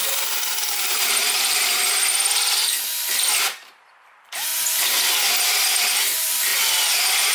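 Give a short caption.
Milwaukee M12 cordless drill running a hole saw through a wooden block.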